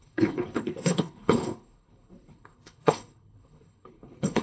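Knocks and clicks of a new electric demolition hammer being handled in its hard plastic carrying case: a run of knocks in the first two seconds, one sharp click about three seconds in, and a few more knocks near the end.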